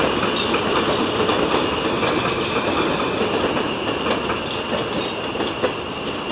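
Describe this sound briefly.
An R160 New York City subway train running along elevated track, its wheels clacking over the rail joints with a steady high whine.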